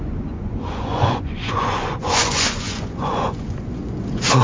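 A man breathing heavily, several loud breaths in and out, ending with a short, sharper voiced gasp near the end.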